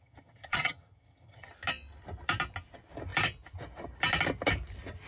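Lower dashboard trim panel of a 2018 Ford F-150 being pulled loose by hand: a series of sharp, irregular clicks and knocks from its plastic clips and metal bracket, coming more often toward the end.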